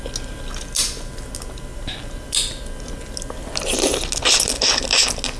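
Close-miked mouth sounds of eating crab-leg meat. Two sharp smacks come at about a half and two seconds in, then a quick run of wet chewing and lip smacks from about three and a half seconds in.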